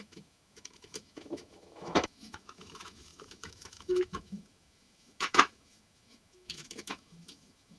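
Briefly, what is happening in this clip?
Light rustling and scattered small clicks from a gloved hand handling a refrigerator compressor's wires and connectors, with a few sharper clicks among them.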